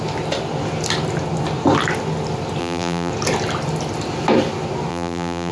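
Silicone spatula stirring a simmering coconut-milk vegetable stew in a wok: soft wet stirring with four short, sharp wet plops or knocks about a second apart, over a steady low hum.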